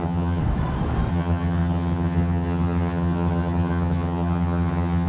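Steady rush of water pouring out of waterslide outlets into a splash pool, a continuous even noise heavy in the low end.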